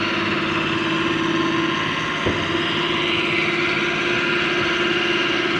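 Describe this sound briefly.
Diesel tipper truck engine held at steady raised revs while it drives the hydraulic hoist that lifts the dump body to tip its load of soil.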